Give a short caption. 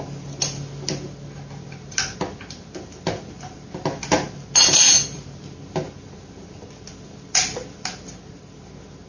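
Hard white plastic P-trap parts being handled, giving scattered clicks and knocks, with a metal spoon clinking and scraping against the plastic pipe.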